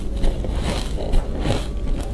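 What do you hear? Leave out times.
Shaved ice dusted with matcha powder being bitten and chewed close to the microphone: a dense run of crackling, crunching bites.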